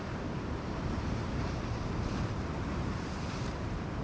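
Ocean surf washing and breaking over jetty rocks, a steady rushing wash, with wind buffeting the microphone.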